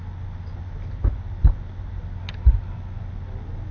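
Four small knocks and clicks over a low steady hum, from a hand turning the metal barrel of a Bunsen burner to fine-tune its flame. They come in the second and third seconds, the last one the sharpest.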